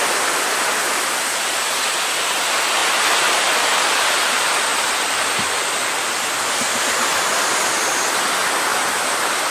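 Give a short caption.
Sea surf washing against a concrete tetrapod breakwater.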